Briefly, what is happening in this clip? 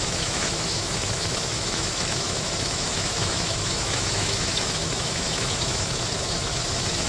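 Battered chicken pieces frying in hot oil in a pot.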